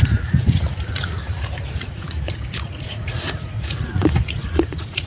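People eating rice and pork curry by hand, chewing and smacking their lips: a string of short wet clicks, with two sharper ones a little over three and a half seconds in.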